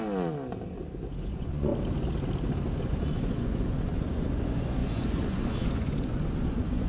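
Sport motorcycle engine revved once right at the start, the pitch sweeping up and dropping back within about a second, then idling with other motorcycle engines; a brief smaller blip of the throttle about one and a half seconds in.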